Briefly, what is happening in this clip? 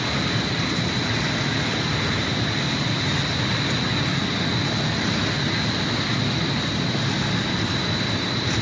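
Innovatech P3200 four-headed planetary floor grinder running steadily under load, its metal-bond diamonds grinding off a mortar bed left from ceramic tile, with a steady high whine over the grinding noise.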